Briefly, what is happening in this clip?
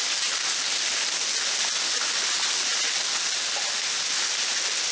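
Small waterfall falling in thin streams and drips onto rock and into a shallow pool, making a steady, rain-like splashing hiss.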